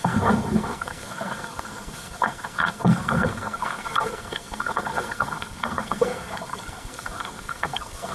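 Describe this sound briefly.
Kayak paddle strokes.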